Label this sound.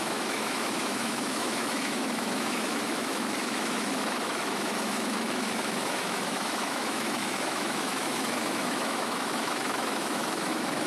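helicopter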